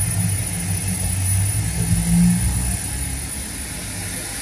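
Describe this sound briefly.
0 gauge model steam locomotive running slowly along the layout's track: a mechanical whirring and clicking of its motor, gears and wheels on the rails, with a low rumble from the track.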